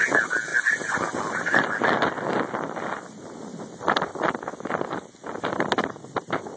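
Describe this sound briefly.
Gusty dust-storm wind buffeting the microphone, rising and falling.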